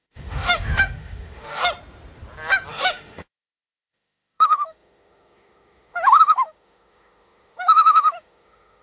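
Geese honking: a quick series of about five honks over a low rumble, cut off abruptly, then three more spaced calls, the first one short.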